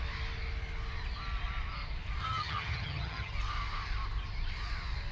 04:00 Berlin, Buch, Moorlinse - pond, wetland ambience
Deutschland